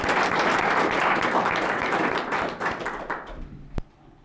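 Audience applauding at the close of a talk: many claps together that die away about three seconds in, followed near the end by a single sharp click.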